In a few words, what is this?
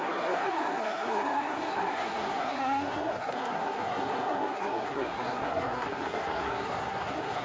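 race car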